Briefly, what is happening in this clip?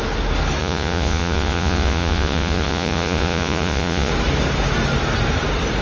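Diesel-electric locomotive engine running, a deep steady rumble.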